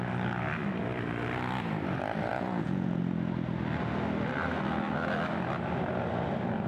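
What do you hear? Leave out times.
Several racing quad (ATV) engines revving hard at once, their pitch climbing and dropping with throttle and gear changes.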